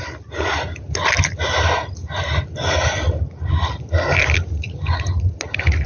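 Handling noise as a hand grips a freshly caught sea bream pressed against the phone: a string of short, irregular rustling scrapes, about two a second, over a steady low rumble.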